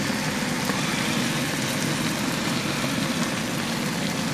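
Liver curry (kaleji masala) simmering in a steel pan on a gas stove, a steady bubbling sizzle. A short knock sounds near the end.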